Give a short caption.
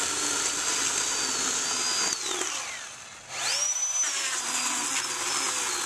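Oregon PowerNow 40-volt battery chainsaw running and cutting through a small log, a steady electric whine that dips in pitch again and again as the chain bogs in the wood.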